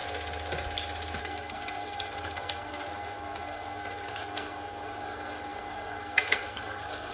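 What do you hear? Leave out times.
Super 8 film projector running, a steady mechanical whirr and clatter with a low hum.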